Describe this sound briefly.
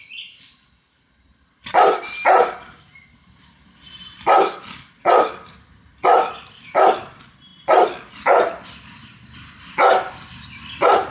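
Golden retriever barking.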